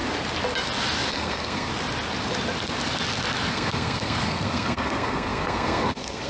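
Ciabatta slices frying in hot olive oil in a preheated cast-iron Dutch oven lid: a steady sizzle with scattered pops and crackles, dropping to a quieter sizzle about five and a half seconds in.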